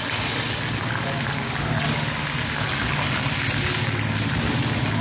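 Hot cooking oil sizzling in a wok over a wood fire, a steady dense hiss with a few faint crackles. A low steady hum runs underneath.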